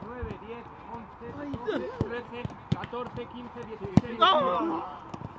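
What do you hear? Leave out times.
A football being kicked back and forth in a quick passing drill: repeated short, sharp thuds of boots striking the ball on grass.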